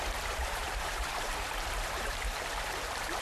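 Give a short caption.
Mountain stream flowing steadily: an even wash of water noise with a low rumble underneath.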